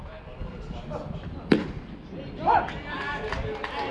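A single sharp crack of a pitched baseball meeting the batter's bat or the catcher's mitt at home plate, a little under two seconds in. Loud shouts from players follow near the end.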